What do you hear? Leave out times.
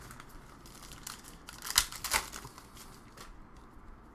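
A 2016 Panini Classics football card pack's foil wrapper being torn open and crinkled by hand.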